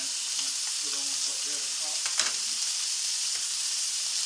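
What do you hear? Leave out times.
Lamb chops searing in hot skillets, frying with a steady sizzling hiss.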